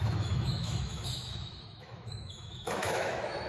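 A rally on a squash court: racquet hits on the ball and the ball knocking off the walls, with the loudest, sharpest hit about two and a half seconds in.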